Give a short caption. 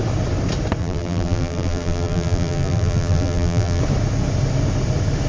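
Motorcycle engine running at road speed under heavy wind and road noise.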